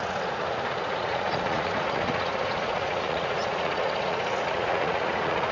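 Steady hiss of road traffic, with a thin, high, steady whine above it. No distinct bird calls stand out.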